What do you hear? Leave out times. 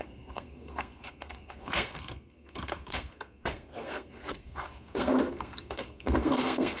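Plastic guitar-pick pry tool worked into the seam of a ThinkPad T460 laptop's plastic case to separate the bottom cover, giving irregular clicks, snaps and short scraping noises.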